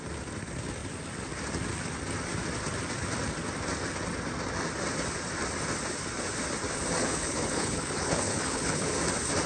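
Consumer firework fountain burning on the ground, spraying sparks with a steady hiss that grows a little louder.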